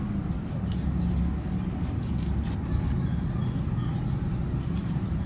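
A worn knife blade scraping the skin off a raw purple yam: a run of small, irregular scratchy scrapes over a steady low background hum.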